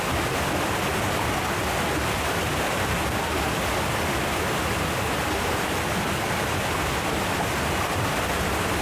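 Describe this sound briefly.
Waterfall: falling water making a steady, even rush that does not change.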